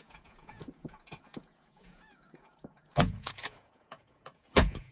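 Shotgun fired twice, two sharp, loud reports about a second and a half apart, with faint goose honking before them.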